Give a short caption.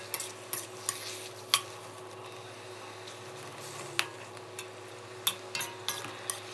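Metal spatula scraping and clicking against a steel pan as oyster mushrooms are stir-fried in a little oil until they wilt, in irregular strokes over a faint steady low hum.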